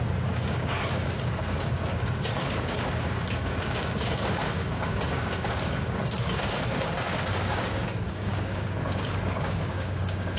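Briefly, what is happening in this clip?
Scania Citywide city bus heard from inside, near the front: the engine runs with a steady low drone as the bus drives along. Irregular light knocks and rattles come from the body and interior fittings over the road.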